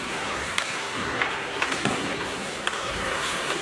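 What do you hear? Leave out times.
Ice hockey play on a rink: steady noise of skates scraping the ice, with sharp, irregular clacks of sticks and puck scattered throughout.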